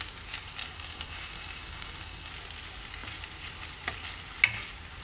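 Shallots, garlic and ground chili paste sizzling in hot oil in a frying pan while a spatula stirs them, a steady hiss. About four seconds in the spatula knocks sharply against the pan twice, the second knock the loudest sound.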